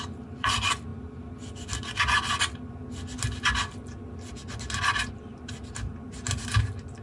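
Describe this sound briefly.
Chef's knife slicing a pollock fillet on a bamboo cutting board.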